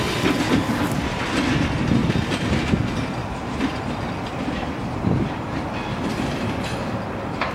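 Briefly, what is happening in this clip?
Diesel-hauled freight train passing close by.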